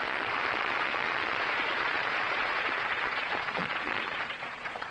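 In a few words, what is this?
audience applause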